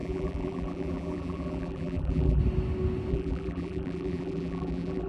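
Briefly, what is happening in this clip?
Frecciarossa 1000 (ETR400) high-speed electric train close by on the track, its equipment giving a steady hum of several held tones over a low rumble.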